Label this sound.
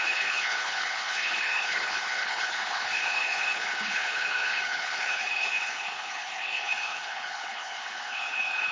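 hydraulic pump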